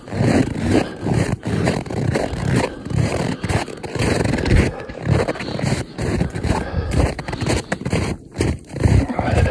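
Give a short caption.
Footsteps crunching on cold, packed snow along a snowmobile trail, a steady walking rhythm of short scraping crunches.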